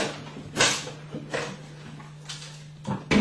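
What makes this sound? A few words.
knocking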